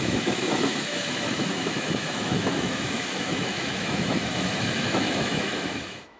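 Steam-hauled passenger coaches rolling past close by: wheels clacking over the rail joints, with a steady hiss of steam. The sound cuts off abruptly near the end.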